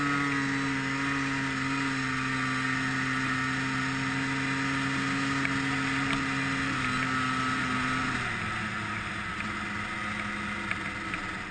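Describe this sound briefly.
Yamaha Blaster quad's single-cylinder two-stroke engine under way: it holds a steady pitch.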